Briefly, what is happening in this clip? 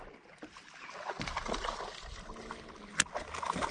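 A hooked fish thrashing and splashing at the water's surface as it is reeled in to the boat, with a few sharp knocks.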